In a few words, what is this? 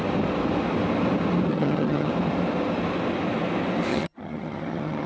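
rig machinery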